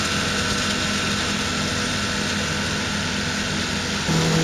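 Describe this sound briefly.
Self-propelled grape harvester's diesel engine and picking machinery running steadily as it works along a vine row.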